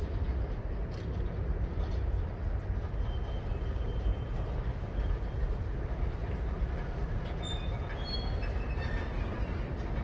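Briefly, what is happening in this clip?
Freight cars rolling past on the rails: a steady, even rumble of wheels on track, strongest in the low end.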